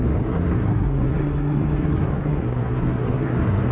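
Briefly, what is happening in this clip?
Single-seater racing car's engine under hard acceleration on track. Its pitch climbs through each gear and drops several times at gear changes and when lifting for corners.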